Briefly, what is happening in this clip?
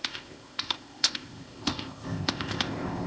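Typing on a computer keyboard.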